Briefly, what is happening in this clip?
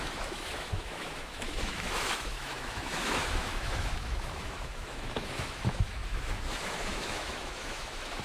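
Sea water rushing and splashing along a sailing yacht's hull as it sails, swelling and easing in surges, with wind buffeting the microphone.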